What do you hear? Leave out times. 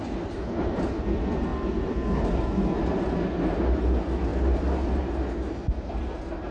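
A London Underground S7 Stock train heard from inside the carriage while running along the track: a steady low rumble of wheels on rail with a faint motor whine.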